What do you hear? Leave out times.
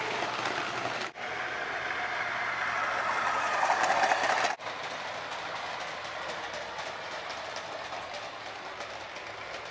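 LEGO 9V Thomas the Tank Engine train running on plastic track, its motor and wheels giving a steady rattling run with clicking over the track joints.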